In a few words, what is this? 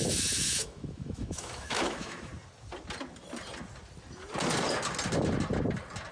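shearing machine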